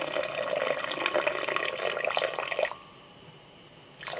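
Liquid poured in a steady stream into a blender jar. The pour stops abruptly about three seconds in, and a short second splash follows near the end as a little more is added.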